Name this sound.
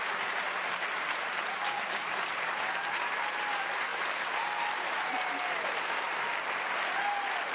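audience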